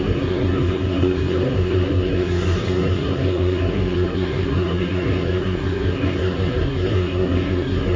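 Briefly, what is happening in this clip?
Tour boat's engine running steadily while underway, an even low drone made of several steady tones that holds without change.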